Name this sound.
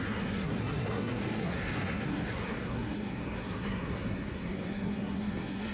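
jet airliner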